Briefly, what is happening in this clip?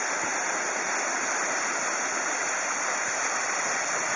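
Waterfall: a steady, unbroken rush of water falling down a rock face.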